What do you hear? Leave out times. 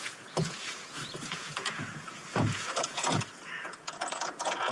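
Scattered clicks and knocks of a wooden field gate and its latch being opened and swung shut as a hiker with trekking poles passes through, with the poles tapping and footsteps on wet grass.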